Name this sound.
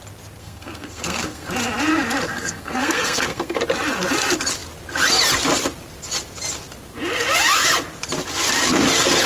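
RC car motor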